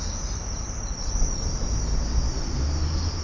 Rivierenbuurt-Zuid, The Hague, The Netherlands - trams
recording tram sounds